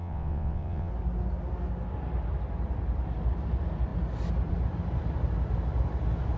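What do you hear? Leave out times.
Canadian Pacific freight train passing close by.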